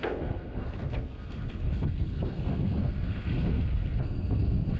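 Wind buffeting the microphone as a Santa Cruz Bronson mountain bike speeds down a dirt trail. Tyre rumble runs underneath, and short knocks and rattles come from the bike over bumps.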